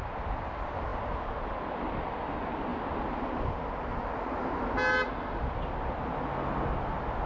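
Steady road and tyre noise of a car driving, with one short car-horn toot about four and a half seconds in.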